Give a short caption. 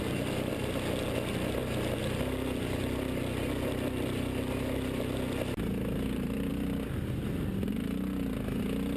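ATV (quad) engine running steadily at a fairly even speed while riding over a rough mountain track.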